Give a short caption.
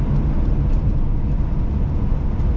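Car driving at steady road speed: a continuous low rumble of engine and tyres on asphalt, with the engine hum drifting slightly up and down.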